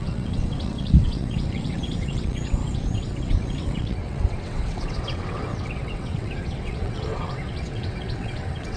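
Birds chirping and calling over a low steady background noise: many short chirps and a few sweeping whistles, with a single soft thump about a second in.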